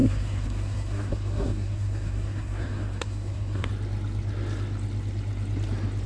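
Water pouring steadily from a Bakki shower's outlet chute into a koi pond, over a low steady hum, with two light clicks a little past the middle.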